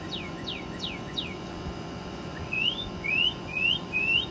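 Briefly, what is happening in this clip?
Whistling back and forth with a northern cardinal: bursts of clear slurred whistles, with steep falling notes.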